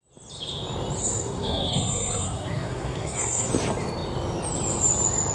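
Birds chirping and calling, several short high chirps and twittering phrases over a steady outdoor background hiss, starting about half a second in after dead silence.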